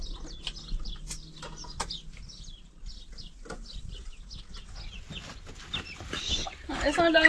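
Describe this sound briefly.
Domestic hen clucking, with small bird chirps and short clicks around it.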